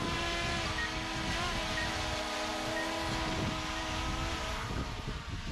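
DJI camera drone hovering close by, its propellers giving a steady multi-tone whine; its blades are damaged from a crash. The whine fades about four and a half seconds in as the drone flies away, leaving wind noise on the microphone.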